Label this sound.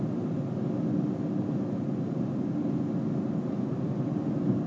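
truck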